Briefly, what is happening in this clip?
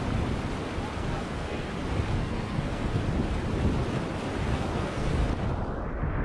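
Whitewater rushing and splashing around a kayak as it runs a rapid, heard close up from the boat, loud and steady throughout.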